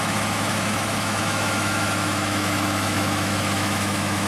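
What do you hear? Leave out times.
John Deere 4055 tractor's six-cylinder diesel running steadily under load, driving a New Holland FP230 pull-type forage harvester through the PTO as it chops standing corn for silage. The harvester's cutterhead and blower add a constant rushing noise over the engine hum.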